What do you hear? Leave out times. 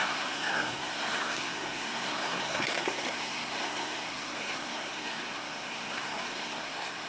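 Water sloshing and trickling as handfuls of leafy greens are washed by hand in a metal pot of water.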